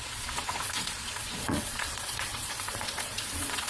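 Diced onion frying in oil in a pan, a steady sizzle, with a few sharp clicks from a wooden spoon against the pan.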